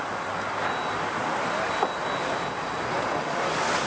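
Wind buffeting the microphone over open sea, a steady rushing noise, with a single sharp click about two seconds in.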